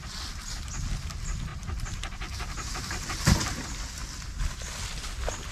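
A small black-and-white hunting dog panting close by, with one sharp click a little past the middle.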